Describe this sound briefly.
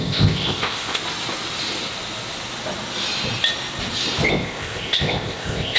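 Heavy metalworking shop noise. Metal parts clank and knock over running machinery.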